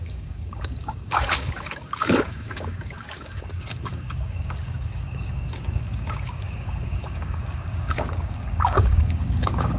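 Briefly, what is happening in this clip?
Duroc pig rooting with its snout in a mud puddle for grubs: wet sloshing and splashes of mud and water at irregular intervals, over a low steady rumble.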